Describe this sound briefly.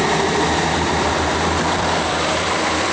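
Class 158 diesel multiple unit pulling away from a station platform.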